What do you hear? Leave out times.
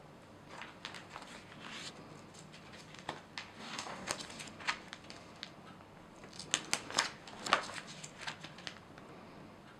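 Clear plastic sleeve pages of a banknote album being turned and handled.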